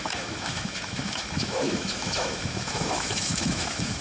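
Hoofbeats of a trotting horse on grass, soft dull thuds in an uneven run. One sharp click about a third of a second in stands out above them.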